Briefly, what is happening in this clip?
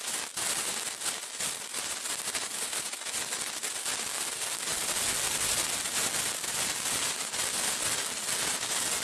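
Sparkler burning.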